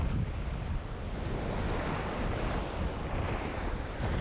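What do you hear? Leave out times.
Ocean swell surging and washing over a rock ledge, with wind buffeting the microphone in an uneven low rumble.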